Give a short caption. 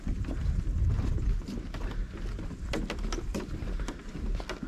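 Wind buffeting the microphone as a low rumble, with a few scattered sharp knocks from footsteps on the wooden boardwalk planks.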